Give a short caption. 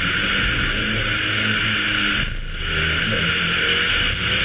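Audi Quattro A2 Group B rally car at speed on track: its turbocharged five-cylinder engine rising and falling in pitch through repeated gear changes and lifts, under a loud, steady rush of wind noise.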